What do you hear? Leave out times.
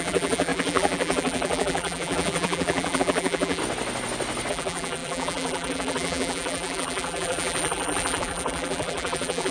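Helicopter flying steadily: a fast rhythmic rotor chop over a deep drone, with a thin steady high whine above it, easing a little in loudness now and then.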